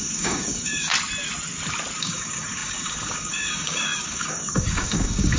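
A bird calling in short repeated phrases of a few quick notes, over a steady high-pitched hum, with one sharp click about half a second in.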